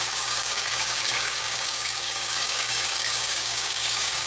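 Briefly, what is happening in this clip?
Canned sardines in tomato sauce sizzling in hot oil in a wok with browned garlic and onion, a steady hiss, while a wooden spatula stirs them.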